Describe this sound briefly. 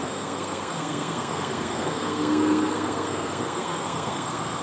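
Steady outdoor background: a constant high-pitched insect drone over a low, even rumble like distant traffic.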